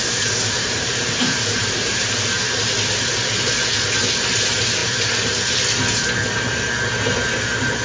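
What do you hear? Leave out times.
Kitchen faucet running into the sink while hands are washed under it: a steady rush of water that turns choppy as the hands move through the stream.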